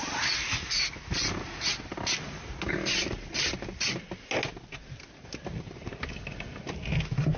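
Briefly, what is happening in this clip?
Braided fishing line being sawn through the urethane adhesive that bonds a car windshield.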